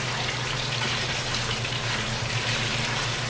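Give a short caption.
Beef short ribs sizzling and crackling in hot oil in an enameled cast-iron Dutch oven as they brown, starting suddenly as they go into the pot.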